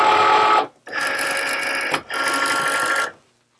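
Cricut Maker cutting machine loading its cutting mat: the motors whir in three short runs as the rollers draw the mat in and position it, the first run the loudest, then stop.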